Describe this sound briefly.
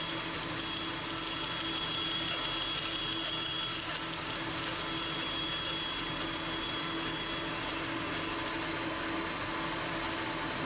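A vacuum cleaner and a power saw running steadily together as a round blank is cut out of wood on a circle-cutting jig.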